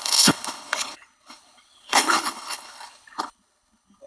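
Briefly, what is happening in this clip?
Baseballs smacking into a catcher's mitt, about seven sharp pops spread out with gaps between them.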